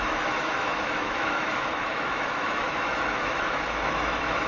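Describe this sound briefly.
MAPP gas hand torch burning with a steady hiss as its flame is worked around a hard drive platter.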